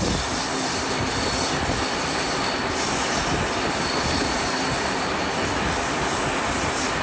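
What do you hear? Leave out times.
A steam-hauled passenger train rolling along, heard from beside an open carriage window or doorway: a steady rumble and clatter of wheels on the rails, with faint high wheel squeals coming and going.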